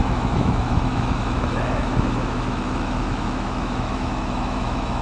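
Mismatched R-22 heat pump outdoor unit running in heat mode: compressor and outdoor fan running steadily with a low, even hum. The unit is building up too much head pressure, with the fan still on before the mild weather switch cuts it off.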